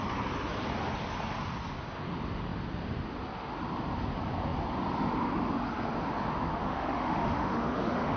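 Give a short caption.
Road traffic on a multi-lane avenue: cars driving past, a steady mix of tyre and engine noise that swells and fades as vehicles go by.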